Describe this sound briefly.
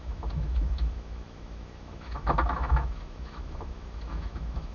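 Scattered light knocks, taps and rustles from gear being handled on a small boat's deck.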